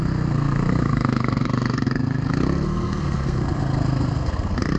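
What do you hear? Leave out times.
Beta Xtrainer 300 two-stroke single-cylinder enduro motorcycle engine running under the rider's throttle, its revs rising and falling over and over as the throttle is opened and closed.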